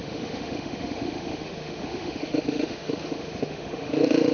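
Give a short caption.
Dirt bike engine running under changing throttle, revving up and dropping back repeatedly as it climbs a rocky trail, with clattering knocks from the bike over the rocks.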